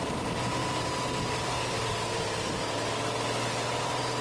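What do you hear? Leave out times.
Subaru Impreza S-GT's turbocharged flat-four engine idling with a few short surges in revs.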